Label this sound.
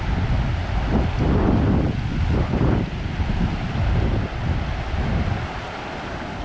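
wind and river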